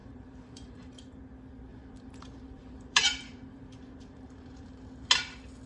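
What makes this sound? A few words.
kitchen tongs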